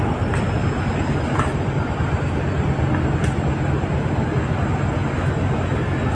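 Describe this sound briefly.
Steady low drone of a vessel's engine, heard aboard a river launch, with a few faint clicks scattered through it.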